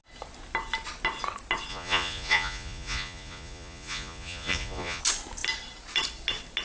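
Wooden spoon scraping and knocking against a pan while stirring thick carrot purée: a string of short scrapes and clicks, some with a brief ring from the pan, and one sharper knock a little past the middle.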